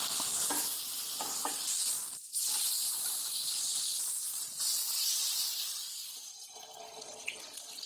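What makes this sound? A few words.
frying food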